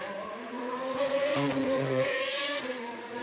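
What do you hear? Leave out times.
Ferrari Type 056 2.4-litre V8 of a 2013 Sauber C32 Formula 1 car revving and accelerating, its pitch rising and falling repeatedly.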